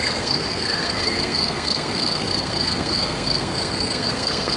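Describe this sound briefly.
Insects chirring steadily in a high, rapidly pulsing note.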